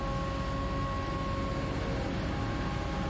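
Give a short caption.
Street sweeper truck working along the curb: its engine and sweeping gear run as a loud, steady noise with a few held whining tones, and the side gutter broom scrubs the pavement.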